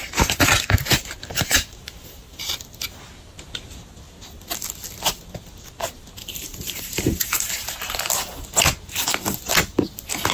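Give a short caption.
Glossy slime being pressed, poked and stretched by hand, making irregular sticky clicks and crackles with short quiet gaps.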